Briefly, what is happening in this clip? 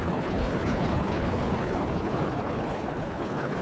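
Shallow surf water lapping and sloshing close to the microphone.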